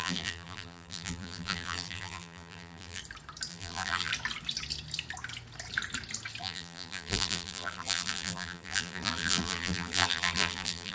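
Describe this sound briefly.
Water splashing and sloshing as hands rub and turn raw chicken wings in a stainless steel bowl of water, rinsing them with lemon and vinegar.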